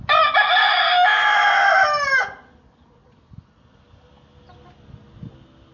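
A rooster crowing once: a loud crow of about two seconds that starts abruptly and falls in pitch at the end.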